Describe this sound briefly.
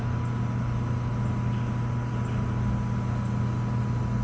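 Steady low drone of hydraulic excavators' diesel engines running at a construction site, with a faint steady whine above it.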